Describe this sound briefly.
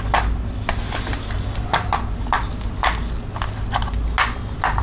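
Handling noise from gloved hands lifting Bluetooth neckband earphones and their cable out of a packaging tray: scattered light clicks and rustles.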